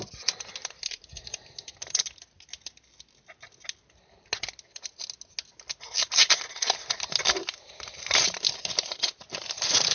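Foil wrapper of a Pokémon trading card booster pack being torn open and crinkled by hand, in irregular bursts of crackling. It eases off for a few seconds after the start, then grows louder in the second half.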